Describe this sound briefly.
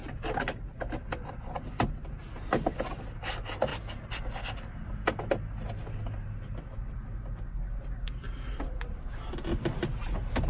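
Snap-on wire covers being pressed into a wire-loom channel above a windshield.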